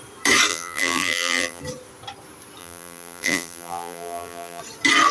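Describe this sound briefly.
Metal spoon and aluminium frying pan clattering and scraping over mustard seeds in oil.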